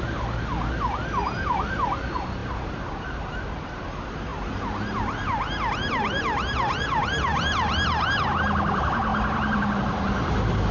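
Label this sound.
siren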